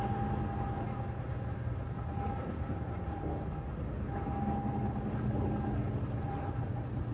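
Steady low engine rumble of a car ferry, with a higher hum that comes and goes and a short knock at the very start.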